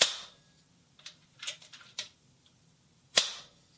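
A .25 calibre FX Impact PCP air rifle fired twice, about three seconds apart, each shot a sharp crack with a short ringing tail, with lighter clicks of the action being worked between them. The hammer is on max power at 125 bar regulator pressure, so it is overpowering the valve: the loud, out-of-tune setting.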